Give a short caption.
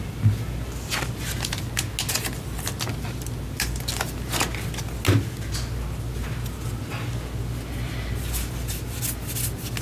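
Baseball trading cards being flipped through and shuffled by hand: light sliding, flicking card sounds with a handful of sharper taps scattered through.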